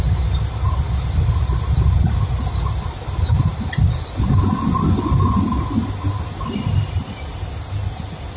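Low road and engine rumble inside a moving car's cabin, picked up by a phone, fading in the last few seconds as the car nears the lights. A single sharp click comes about three and a half seconds in.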